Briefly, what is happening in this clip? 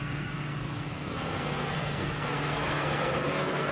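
Diesel tractor-trailer trucks on the road.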